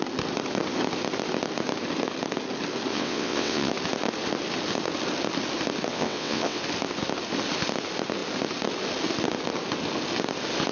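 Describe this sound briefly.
Fireworks display going off nonstop.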